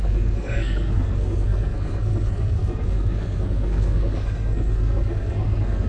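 Steady low rumble of the Saraighat Express running along the track, heard from inside a closed AC coach compartment.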